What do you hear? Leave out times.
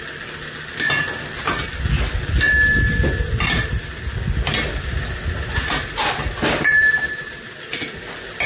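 Sharp metal clicks and clinks of pliers on an aluminium cylinder head and its valve guides while the valve stem seals are worked off by hand.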